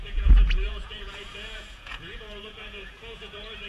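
Indistinct distant voices around a BMX start gate, with a single loud low thump on the microphone about half a second in.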